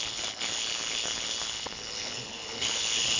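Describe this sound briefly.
Coil tattoo machine buzzing steadily while the needle fills in blue ink. At times the buzz turns choppy and stutters in quick pulses.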